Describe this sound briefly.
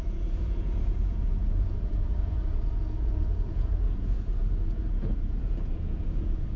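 A car driving in traffic: a steady low rumble of engine and road noise, with a few brief higher sounds from the traffic around.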